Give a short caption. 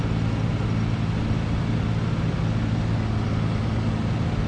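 Wirtgen W1200F cold asphalt milling machine working a road surface: a loud, steady heavy diesel drone with a constant hum over a noisy hiss.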